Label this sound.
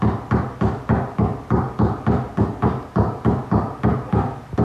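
basketball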